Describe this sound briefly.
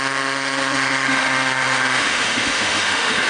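1972 Johnson 6 hp two-stroke twin outboard running with its lower unit in a barrel of water.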